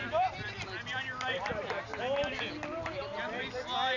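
Several players' voices shouting and calling out across the field, too indistinct to make out words, with a few short sharp taps in the first couple of seconds.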